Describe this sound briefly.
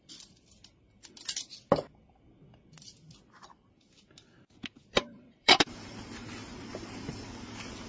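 Metal measuring spoons clinking and jangling, with small taps and scrapes, as spice is measured onto apples in a crock pot.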